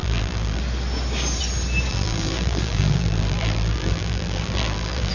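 Steel passenger coaches of a train rolling slowly by on a curve: a steady low rumble with occasional clicks of wheels over rail joints. There is a brief thin high squeal about one and a half seconds in.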